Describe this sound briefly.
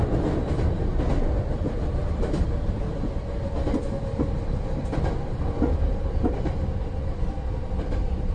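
Hankyu electric train heard from inside the cab, rumbling along the rails with a steady stream of wheel clicks over rail joints and points. A faint tone falls slowly as the train slows on the approach to its terminal platforms.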